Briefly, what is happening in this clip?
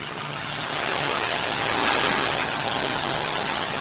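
Sea surf washing on the shore.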